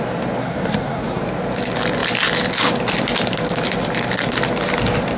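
Hockey card pack wrapper being torn open and crinkled, a dense crackling that starts about two seconds in and lasts about three seconds.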